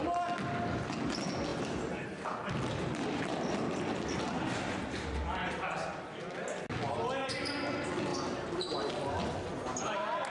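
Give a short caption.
Basketball being dribbled and bounced on a hard gym court, with players' voices calling out, all echoing in a large gymnasium. Short sharp sounds are scattered throughout.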